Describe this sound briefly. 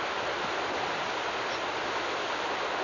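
Steady rush of a small waterfall and rapids pouring over rock ledges.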